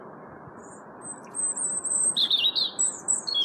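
Blue tits calling: high, thin, quick twittering notes that start faintly about half a second in and grow louder through the second half.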